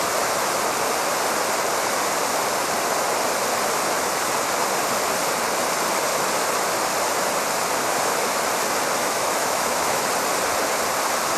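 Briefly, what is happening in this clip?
Shallow stream running steadily over rocks, with water spilling through a small riffle.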